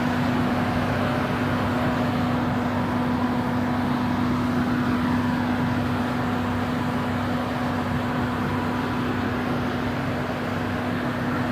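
Diesel engine of a Mercedes-Benz Actros-based Schwing truck-mounted concrete pump running steadily with a constant drone, working the pump during a concrete pour.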